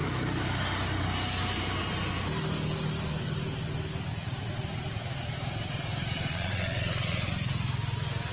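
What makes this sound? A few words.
vehicle engine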